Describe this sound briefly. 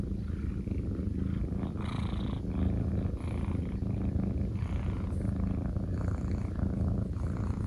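Munchkin cat purring steadily while being stroked.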